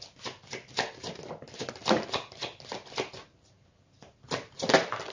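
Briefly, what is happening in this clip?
Tarot cards being shuffled and dealt onto a cloth-covered table.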